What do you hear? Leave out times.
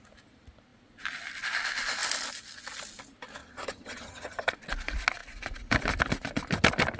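Close handling noises: a few soft clicks.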